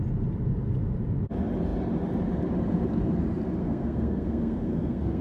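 Steady low rumble of road and engine noise heard inside a moving car's cabin.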